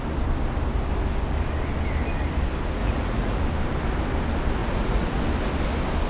Soundscapes > Urban
AMBPark In the rhododendron bush, distant grass cutting at Brunnsparken, Ronneby, Sweden
Recorded 14:46 09/06/25 Inside a large rhododendron bush. A very windy day in the park, but a hill blocks out most of the wind here. There's leaves rustling, somewhat because of blackbirds rummaging by the ground. Some bird sounds from seagulls too. In the distance there's a park maintinence vehicle used for cutting grass, as well as some traffic. Zoom H5 recorder, track length cut otherwise unedited.
Ronneby, Blackbirds, Bush, Leaves, Sweden, Windy, People, Field-Recording, Traffic, Trees, Park, Distant, Brunnsparken, Rummaging, Maintenance, Inside